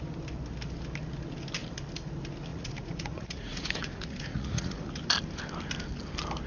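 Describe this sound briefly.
Crackling and clicking handling noise from a hand and a bushy beard rubbing close to the camcorder's microphone, over a steady low hum.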